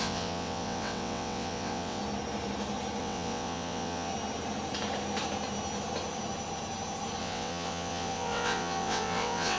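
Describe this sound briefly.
Bosch Logixx 6 front-loading washing machine spinning: a steady motor drone with a faint high whine that rises slowly in pitch as the drum speeds up.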